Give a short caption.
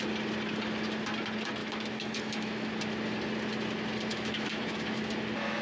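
Compact John Deere tractor's diesel engine running steadily under load while driving a rear rotary tiller through the soil.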